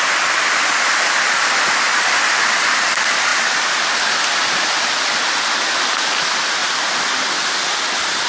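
Steady rushing of a nearby mountain stream, with two short sharp clicks about three and six seconds in.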